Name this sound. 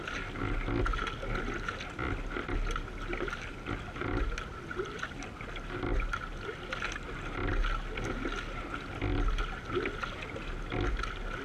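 kayak paddling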